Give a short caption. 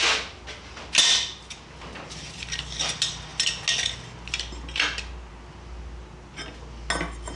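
Bent pieces of steel flat bar clinking and clanking against each other and the stand's steel frame as they are handled and set in place.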